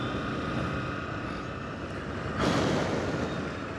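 Steady drone of a vehicle riding along a road, with road and wind noise. A louder rush of noise rises and falls about two and a half seconds in, lasting under a second.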